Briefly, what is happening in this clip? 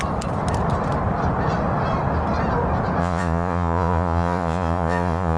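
Geese honking.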